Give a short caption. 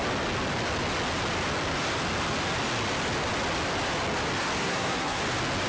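Loud, steady wind rushing over the microphone of a motorcycle ridden at high speed, masking the engine.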